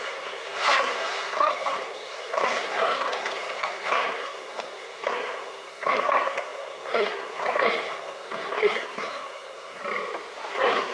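Fallow buck rutting groans: a steady series of short, belching grunts, about one to two a second. A single sharp click about half a second in is the loudest sound.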